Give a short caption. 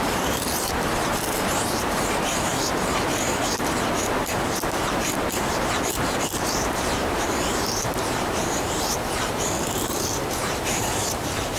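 Fallkniven A1 knife blade shaving thin curls down a wooden stick, carving a feather stick. The scraping strokes come one after another, irregularly.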